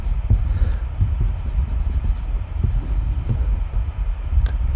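Eraser rubbing on drawing paper in short, soft, irregular strokes, erasing pencil guide lines, with one brief click near the end.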